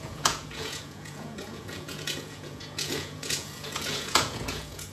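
Popcorn kernels starting to pop in a stirred pan over a gas burner: scattered sharp pops, a few loud, over the steady low hum of the machine's stirring motor. The first pops are the sign that the popcorn is almost done.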